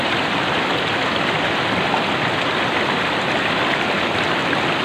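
Shallow river water running steadily over boulders and stones.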